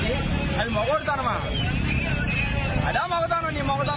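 Street traffic: motorcycle, scooter and auto-rickshaw engines running and passing, a steady low rumble that is louder through the middle, under a man's voice.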